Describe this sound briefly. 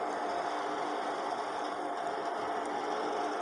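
Crane engine running with a steady mechanical drone and a constant hum while the hook lowers a load.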